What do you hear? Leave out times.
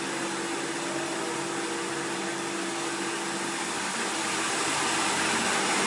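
Milkotek-Hommak yogurt cup filling machine running.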